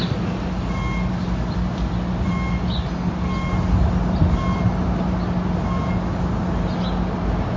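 Passenger trains standing at a station platform: a steady low engine hum, with a short two-tone beep repeating about once a second from about half a second in.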